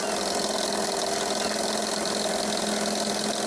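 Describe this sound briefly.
G F Mars high-speed model steam engine running steadily and quickly under steam on the bench, an even mechanical hum with a hiss above it.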